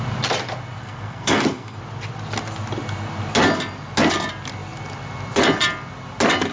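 About six irregularly spaced hammer blows on a Nutribullet blender's metal motor housing, each a sharp metallic knock with a brief ring. The housing is being beaten to get it off the motor.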